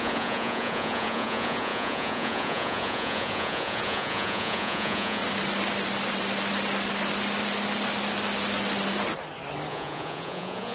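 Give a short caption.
DJI Mavic 2 Zoom quadcopter's motors and propellers heard from just beneath it: a loud steady hum under a rushing hiss.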